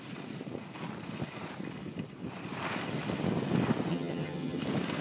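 Wind buffeting a phone's microphone while skiing downhill, an uneven rushing that swells in the middle, mixed with the hiss of skis sliding over packed snow.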